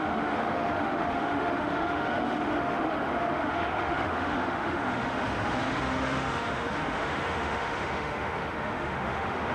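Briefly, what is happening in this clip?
Basel street trams running past on street track: a steady rumble of wheels on rail.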